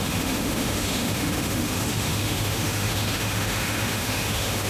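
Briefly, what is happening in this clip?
Outdoor ambience: a steady low hum under a noise bed, with faint bird chirps and whistles now and then.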